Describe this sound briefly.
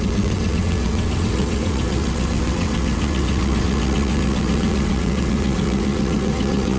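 2001 Chevrolet Camaro SS's LS1 V8, fitted with long-tube headers, an off-road Y-pipe and an SLP Loudmouth exhaust, idling steadily.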